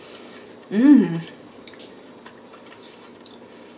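A woman's single closed-mouth "mmm" of enjoyment about a second in, its pitch rising then falling, while she chews a mouthful of food. Soft mouth clicks from the chewing come before and after it.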